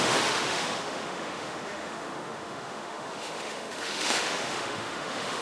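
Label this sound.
surf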